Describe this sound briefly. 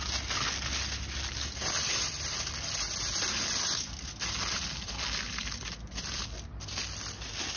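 Aluminium foil crinkling and rustling as it is pulled off the roll, torn and wrapped around wooden sticks.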